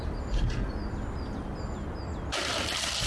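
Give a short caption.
Hands kneading and rolling soft yeast dough into balls on a floured counter: quiet handling.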